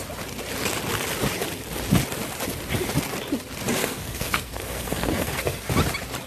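Plastic wrapping of paper towel packs crinkling and rustling, mixed with phone handling noise and scattered knocks as the packs are pushed about, with one sharper knock near the end.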